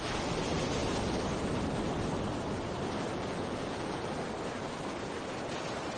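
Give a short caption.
Ocean surf washing onto a beach.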